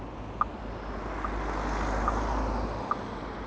Extract 6: Traffic lights and the walk into Pankow Bürgerpark. The 5 Pankow Soundwalks project took place during spring 2019 and April 27 2020 was the first anniversary. In celebration I walked the same route starting at Pankow S&U Bahnhof at the same time. The coronavirus lockdown has made significant changes to the soundscape. Almost no planes are flying (this route is directly under the flight path into Tegel Airport), the traffic is reduced, although not by so much, and the children's playgrounds are closed. All important sounds in this area. The walk was recorded and there are six extracts on the aporee soundmap.